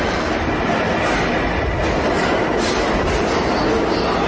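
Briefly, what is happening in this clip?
Subway train sound.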